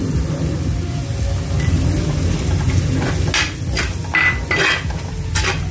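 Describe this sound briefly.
Masala of chilli powder, onions and green chillies frying in oil in a black stone pot, a low steady sizzle.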